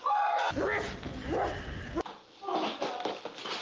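A woman screaming in short, pitch-bending cries, with a low rumble under the loudest part.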